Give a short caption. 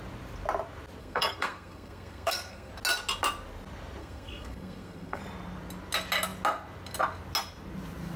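Dishes being washed under a running kitchen tap.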